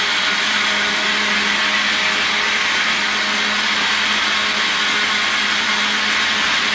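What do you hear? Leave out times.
Stainless-steel countertop blender motor running at a steady speed, mixing cornmeal cake batter.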